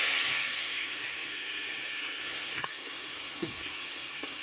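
Chopped spinach sautéing in oil in a steel pot, sizzling as it is stirred; the sizzle drops away about a second in, leaving a softer steady hiss with a few light clicks.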